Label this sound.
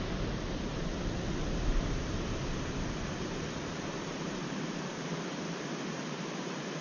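stream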